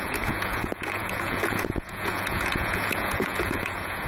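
Rain falling steadily, with many irregular sharp taps of drops striking close by.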